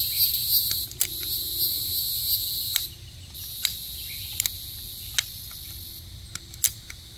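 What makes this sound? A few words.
revolver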